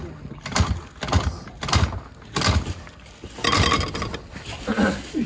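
A series of metal clanks and knocks, about five over three or four seconds, the loudest a little under four seconds in.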